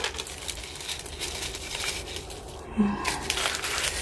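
Bubble wrap crinkling, with small ticks of loose granite grit, as a potted succulent is handled and turned on it; the crackling picks up in the last second or so.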